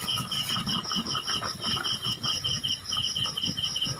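Crickets chirping in a fast, even pulse, about six chirps a second, high-pitched and faint. Underneath are faint low knocks and scrapes of the metal wok being lifted off the clay stove.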